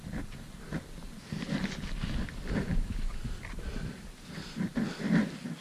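Footsteps crunching in packed snow, a step about every half second.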